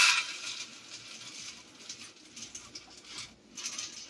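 Dry pasta being poured from a glass jar into a small cup: a loud rush of pieces at first, then a light patter of pieces trickling in, with a few more bursts near the end.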